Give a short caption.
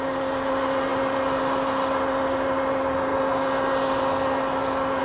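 Handheld electric heat gun (industrial hot-air dryer) blowing steadily, its fan motor giving a steady hum under the rush of air, as it dries cyanotype-sensitized paper.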